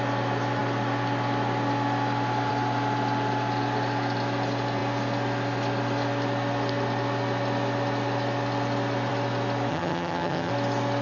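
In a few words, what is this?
aquarium pump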